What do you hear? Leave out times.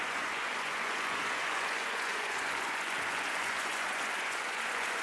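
Audience applauding: steady, dense clapping that keeps an even level.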